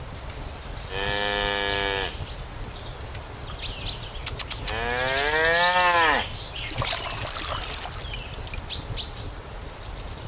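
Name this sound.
cow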